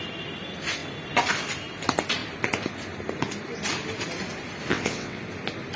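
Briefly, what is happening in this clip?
Footsteps on a concrete path: light taps and scuffs at an uneven pace.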